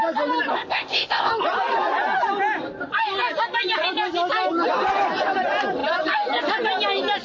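Several men's voices calling out and talking over each other without a break: a fukera, the Amharic warrior's boast, declaimed amid a crowd.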